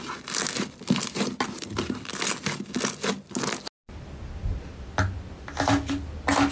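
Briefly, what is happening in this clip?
Hands stretching, kneading and pulling apart slime, making a dense run of sticky crackles and tearing sounds.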